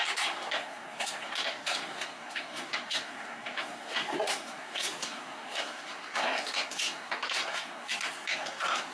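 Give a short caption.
Foil tape being pulled off its roll, peeled and pressed onto a sheet-metal dryer vent pipe: an irregular run of crinkles, crackles and light taps.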